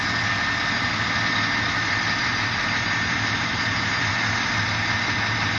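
Diesel engine of a standing SŽDC railway maintenance railcar idling: a steady low drone with a thin, constant high whine above it.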